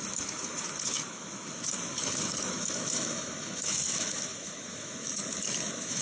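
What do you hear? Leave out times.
Vacuum cleaner running steadily with a crevice tool on carpet, sucking up rice and bath salt grains that crackle and click irregularly as they rattle up the hose.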